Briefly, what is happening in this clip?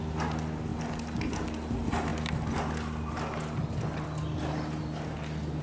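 A pony's hooves striking a soft indoor arena surface at the canter, a run of muffled hoofbeats, over a steady low hum.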